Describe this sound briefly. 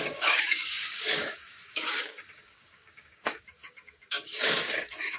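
Flat steel spatula stirring a thin, watery masala gravy in a metal kadhai: repeated wet swishing strokes, with several sharp clinks where the spatula knocks the side of the pan.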